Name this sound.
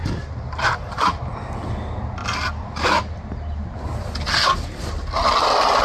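trowel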